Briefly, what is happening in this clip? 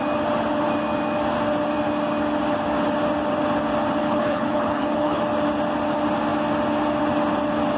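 Tracked drilling rig running with a steady machine hum carrying a few steady tones.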